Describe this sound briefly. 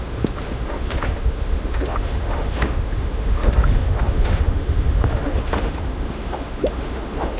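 A small hunting boat being moved by hand along a marsh channel: irregular splashes, knocks and scrapes of the strokes through water and vegetation. A steady low wind rumble sits on the microphone underneath.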